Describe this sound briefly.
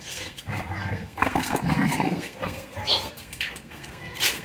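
Two golden retrievers play-fighting: irregular low growls and scuffling, mixed with many short sharp clicks.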